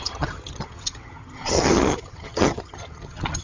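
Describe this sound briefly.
Close-miked eating of noodle soup: broth sipped from a spoon, wet chewing, and noodles slurped in several short noisy sucks, with small clicks between.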